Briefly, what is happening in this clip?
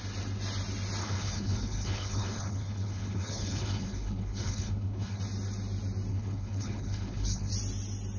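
Compressed air hissing out of a Cricket-style PCP air-rifle regulator as the pressure side of its test cup is unscrewed to bleed it down.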